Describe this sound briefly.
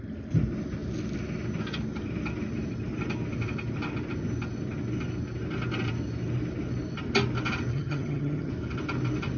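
Tow vehicle's engine running steadily as it pulls a loaded boat trailer up a gravel beach out of the water, with the crunch and crackle of tyres on gravel.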